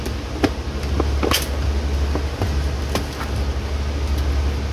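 Clear plastic compartment organizer box being handled, its lid opened and paper flowers picked through, giving a few sharp plastic clicks and taps, the loudest about one and a half seconds in. A steady low hum underneath.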